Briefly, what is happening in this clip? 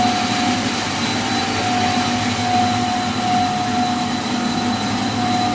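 HDPE/LDPE plastic pipe extrusion line running: a steady machine hum from its motors and pumps, with a steady mid-pitched whine over it.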